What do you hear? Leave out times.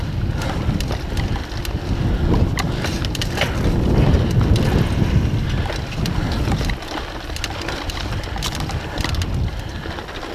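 Mountain bike riding over a dirt singletrack: wind buffeting the microphone and a rough rumble from the tyres and frame over the bumpy ground, with frequent sharp clicks and rattles from the bike.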